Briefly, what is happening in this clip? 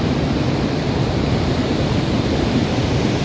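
Floodwater rushing across a road after heavy rain, a loud, steady rushing noise.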